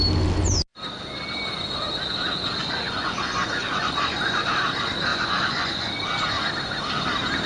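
A brief low hum with a couple of whistled calls cuts off about half a second in. After that, a forest animal chorus runs on: a steady high-pitched insect drone with many short chirping calls beneath it.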